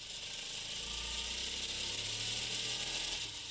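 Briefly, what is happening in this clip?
Suzuki Van Van 200's single-cylinder four-stroke engine running on a roller dyno through its stock silencer. It takes a few short revs.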